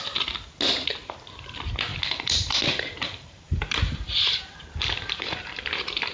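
Clear plastic packaging bag crinkling and rustling as it is handled and opened, with irregular sharp crackles, the sharpest about half a second in.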